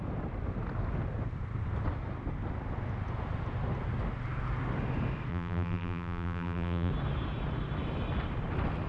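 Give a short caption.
Loud, steady rumble of wind buffeting the microphone, mixed with a vehicle's running noise.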